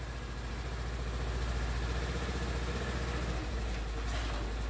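Polaris Ranger XP 1000 UTV's twin-cylinder engine running at low speed as the machine creeps forward into its wheel chocks, with a steady low hum.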